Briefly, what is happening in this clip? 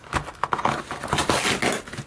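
A cardboard Priority Mail flat rate box being cut open with a folding knife and torn apart by hand: scraping, ripping cardboard and tape, and many sharp handling clicks.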